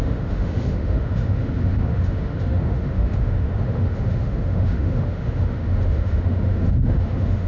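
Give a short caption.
Low rumble of wind buffeting the microphone, rising and falling in gusts.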